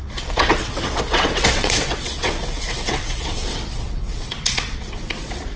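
Sheets of printed paper rustling and crackling as they are picked up and turned over, in a dense run of sharp crackles between about a half and two and a half seconds in and one more near the end.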